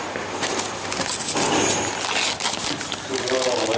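Plastic wrapping and cardboard rustling and crinkling as a bag of circuit boards is handled in a shipping box, with scattered small crackles and clicks. A voice comes in briefly near the end.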